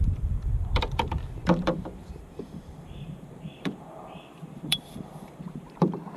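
Canoe paddle and fishing gear knocking against the canoe's hull, a quick cluster of knocks about a second in and single knocks later, as paddling starts with soft splashes of the paddle in the water. Wind buffets the microphone at the start.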